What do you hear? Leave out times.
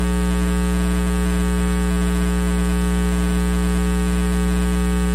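Steady electrical mains hum, a low buzz with a stack of evenly spaced overtones.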